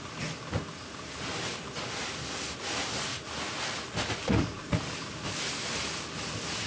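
Bedding rustling and soft thumps as pillows and a bundle are tossed and set down on a bed, with the loudest thump just under four and a half seconds in and a smaller one right after.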